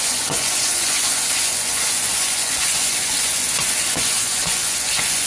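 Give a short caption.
Marinated shrimp sizzling in oil in a frying pan on high heat, with a wooden spatula scraping and stirring them around the pan. Scattered sharp clicks where the spatula knocks against the pan.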